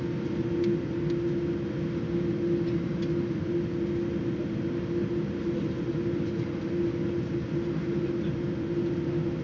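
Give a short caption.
Steady cabin noise inside a Boeing 787 taxiing with its engines at idle.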